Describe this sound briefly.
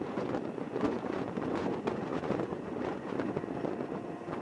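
Passenger train running on the track, heard from inside the carriage: a steady rumble and rattle of the wheels on the rails.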